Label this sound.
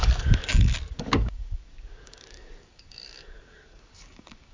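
water splash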